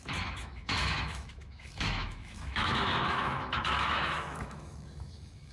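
Trials bicycle being ridden and hopped: rough scraping thuds in four bursts, the longest and loudest about two and a half seconds in, fading over nearly two seconds.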